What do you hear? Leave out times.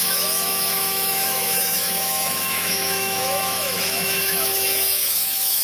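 CNC router cutting a sign: the spindle runs at steady speed with a constant whine while the bit routes through the sheet with a dense cutting hiss. Brief whines glide up and down in pitch as the head changes direction.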